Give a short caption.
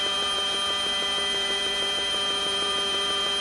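Steady electrical hum with several constant high tones on the shuttle's downlink audio, with no voice traffic while the air-to-ground link is lost during a TDRS satellite handover.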